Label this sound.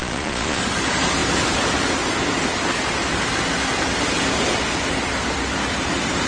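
waves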